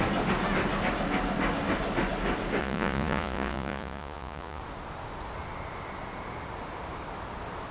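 Steam-hauled train passing close by: a rhythmic clatter of about four beats a second, which drops away about four seconds in and leaves a quieter, steady rumble.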